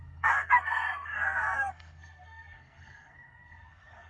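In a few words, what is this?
rooster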